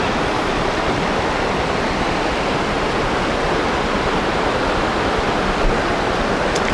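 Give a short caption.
Steady rush of flowing river water.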